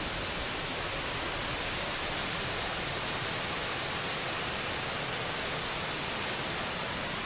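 A roadside waterfall rushing steadily: a dense, even wash of falling water.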